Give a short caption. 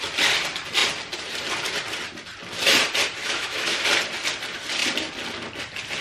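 Brown kraft wrapping paper being torn open and crumpled by hand as a present is unwrapped.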